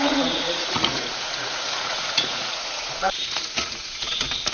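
Hot oil sizzling and bubbling in a brass frying pot as a wire spider ladle stirs it. In the second half, a few sharp metal clinks of the ladle against a steel mesh strainer.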